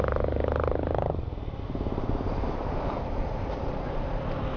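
Motorcycle engine heard from the rider's seat while riding, pulling hard for about a second and then easing off, leaving the engine running lower under wind and road noise.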